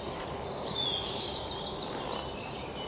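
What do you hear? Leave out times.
Many small birds chirping and trilling over a faint, steady background hum.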